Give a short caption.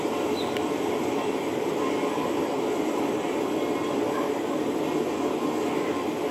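Heavy road-construction machinery running with a steady, even diesel engine and mechanical noise that holds without pause.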